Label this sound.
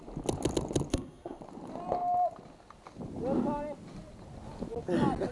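paintball gun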